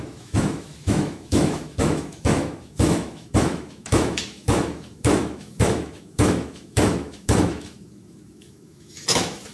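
Heavy, regular thumps, about two a second, that stop about seven seconds in, followed by a single hard bang at the very end.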